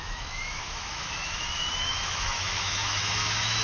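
FW200 RC helicopter's direct-drive electric motor spooling up on the ground, a whine rising slowly and steadily in pitch. A low steady hum builds up under it near the end as the rotor comes up to speed.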